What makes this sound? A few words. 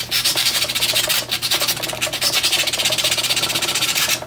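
file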